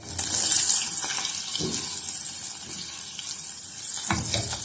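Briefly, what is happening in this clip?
Fat sizzling and frying in a stainless steel pot, with flour being cooked in it and stirred into a roux.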